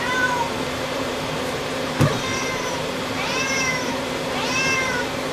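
Cat giving four short meows that rise and fall in pitch. A single sharp knock comes a little after one and a half seconds in.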